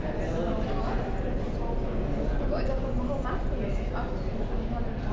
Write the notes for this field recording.
A short 10 minute meditation in the study area on the mezzanine floor above the cafe at the Headington campus of Oxford Brookes University. (Sennheiser 8020s either side of a Jecklin Disk to a SD MixPre6)